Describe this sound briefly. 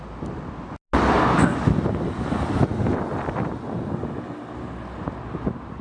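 City-centre street traffic.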